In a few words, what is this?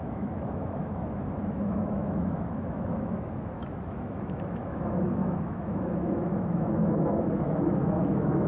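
engine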